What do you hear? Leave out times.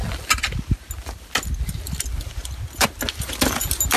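Ice axes and crampons biting into waterfall ice.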